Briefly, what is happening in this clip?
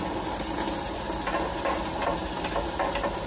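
Water from a garden hose running down through a wire bird cage and splashing into its plastic tray, with irregular clicks and rattles of the metal bars as hands scrub them.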